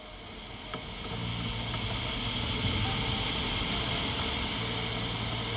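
Airflow rushing over the canopy of a DG500 glider in aerobatic flight, growing louder about one and a half seconds in and then holding steady.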